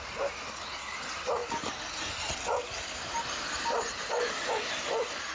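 An animal barking: about ten short, sharp barks in irregular succession, over a steady background hiss.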